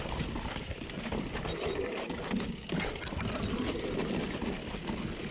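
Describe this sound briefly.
Mountain bike riding downhill over dirt and rock: a steady rush of tyre noise, with frequent sharp knocks and rattles as the bike bounces over rocks and bumps.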